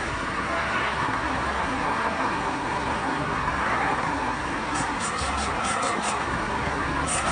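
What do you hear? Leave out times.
Fledgling tits calling: short, very high, thin notes in quick clusters, repeated on and off throughout. Underneath is a steady background rush.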